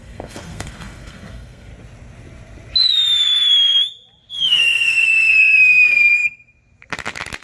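A race-car-shaped ground firework goes off: a faint fuse hiss, then two loud whistles, one about two and a half seconds in and a longer one about four and a half seconds in, each sliding slightly down in pitch as it shoots sparks out the back. A quick run of crackling pops follows, then a single pop near the end.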